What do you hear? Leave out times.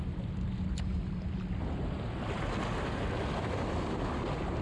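Wind buffeting the microphone over small river waves lapping at the bank, the water noise swelling in a few washes.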